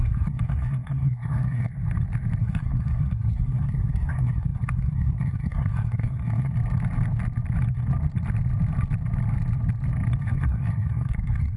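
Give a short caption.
Steady low rumble of a fast ride along a leaf-covered dirt trail, picked up by a camera mounted on the moving rider or machine. It is loud and continuous and barely changes.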